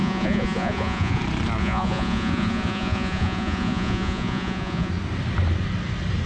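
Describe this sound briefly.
Passing street traffic of motorbikes and scooters.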